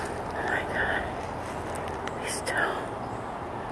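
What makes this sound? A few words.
rooster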